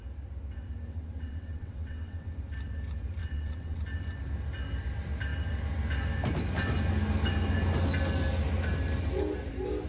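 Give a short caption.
An Amtrak Downeaster passenger train passing at speed behind a P42DC diesel locomotive.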